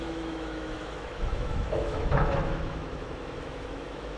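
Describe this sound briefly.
Red DB S-Bahn electric multiple unit approaching a station: a steady electric hum with a few faint wavering tones.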